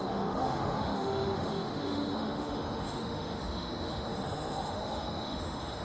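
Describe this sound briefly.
Night chorus of crickets: a steady high trill with an evenly pulsing call beneath it, and a few short higher chirps from another insect, over a faint low background hiss.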